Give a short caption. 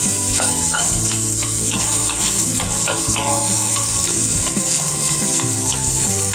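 Metal spatula scraping and tossing rice around a hot wok in quick strokes, with a steady sizzle of frying oil under it.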